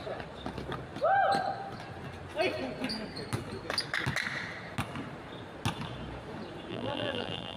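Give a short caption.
A basketball bouncing on a hard court several times at irregular intervals as players move the ball around, with players' voices calling out between the bounces.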